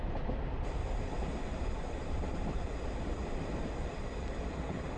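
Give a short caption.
Diesel-electric multiple unit (DEMU) passenger train running, heard from on board.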